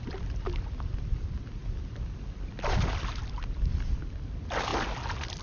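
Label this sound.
water splashing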